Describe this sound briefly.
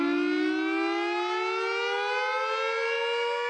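Pole-mounted hospital alert siren sounding its test, very loud from directly underneath.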